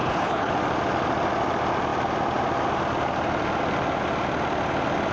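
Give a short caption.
New Holland Ghazi 65 hp tractor's diesel engine running steadily under load while it drives a wheat thresher, the thresher running along with it in one continuous, loud mechanical din.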